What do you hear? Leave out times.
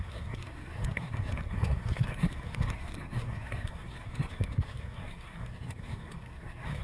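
Mountain bike riding over a cross-country trail: a steady low rumble with three sharp knocks as the bike hits bumps.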